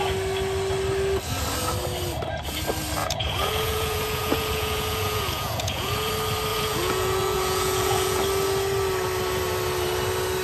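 Small electric motors of a toy RC excavator whining in stretches of one to a few seconds as the boom, arm and bucket move, each run sliding in pitch as it starts and stops, with a few light clicks.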